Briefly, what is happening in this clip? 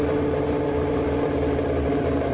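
Sport motorcycle engine heard onboard over heavy wind rush.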